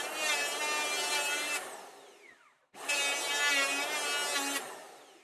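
Handheld electric power tool run twice in bursts of about two seconds. Each time it is switched off, its motor winds down with a falling whine.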